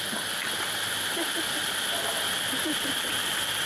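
Firework ground fountains spraying sparks with a steady hiss that grows slightly louder as they build.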